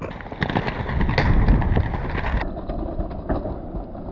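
Inline skates rolling and grinding along a ledge, a rough scraping noise with scattered clicks and knocks from wheels and frames hitting the edge. About halfway through the sound turns duller.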